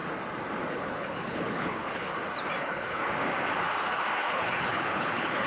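JR East E653-1000 series electric train approaching along the line, its running noise growing steadily louder. A bird gives several short, high, downward-sweeping chirps over it.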